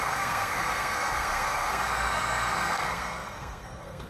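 Electric heat gun blowing steadily as it shrinks heat-shrink tubing over a soldered cable terminal. About three seconds in it is switched off and the fan winds down with a faint falling whine.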